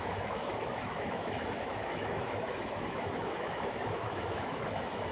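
Small waterfall cascading over rocks into a pool: a steady rush of falling water, mostly low-pitched.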